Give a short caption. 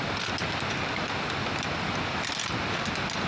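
Metal legs of a Coleman folding camp chair clicking and clattering as the chair is pulled from its bag and its leg frame unfolded, in three short bursts over a steady background hiss.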